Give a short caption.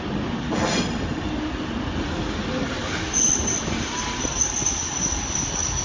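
Steel wheels of a heritage passenger train running on curved track, heard from an open carriage window: a steady low rumble.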